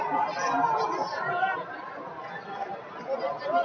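Crowd chatter in a large arena: many voices talking at once, with no single voice standing out.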